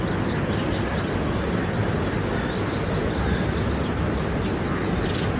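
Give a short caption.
Steady outdoor background noise with birds chirping over it again and again in quick, high trills.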